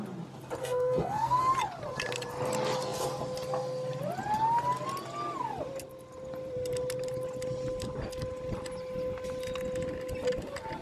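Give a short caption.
A vehicle passes on the road.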